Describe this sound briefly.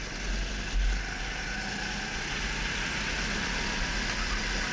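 Go-kart engine heard from on board, its pitch rising and falling as the kart accelerates and slows, under heavy wind buffeting on the microphone. A few sudden loud knocks come in the later part.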